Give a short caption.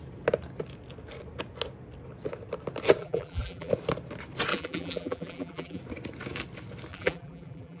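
A cardboard box being opened and unpacked by hand: flaps scraping and tearing, paper rustling, and items knocking as they are taken out and set down.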